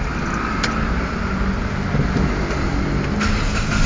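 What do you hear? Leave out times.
Two sharp clicks.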